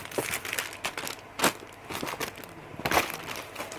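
Plastic garment packaging crinkling and rustling as a boxed suit is handled, with cardboard boxes knocking. Two sharper crackles stand out, about a second and a half apart.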